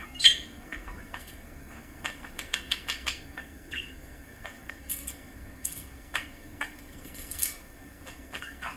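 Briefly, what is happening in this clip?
Budgerigar chattering and warbling into a small metal bell in quick, varied chirps, with scattered sharp clicks.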